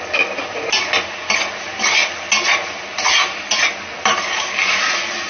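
Metal spatula stirring and scraping against a pressure cooker pot as sliced radish, tomato and sambar powder fry. There is a run of scrapes beginning about half a second in, the sharpest near the middle, then a light sizzle that fades.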